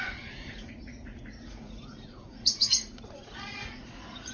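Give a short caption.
Caged parakeets and parrots chirping and squawking.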